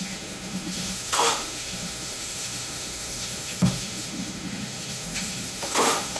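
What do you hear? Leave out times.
Kitchen faucet running steadily into a plastic tub in the sink.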